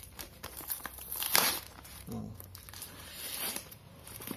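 Plastic courier mailer and its paper shipping label crinkling and tearing as they are pulled open by hand. There is a sharp crackle about one and a half seconds in.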